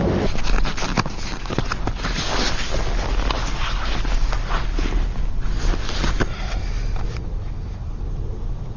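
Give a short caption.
Handling noise from rummaging in a camera bag and changing lenses.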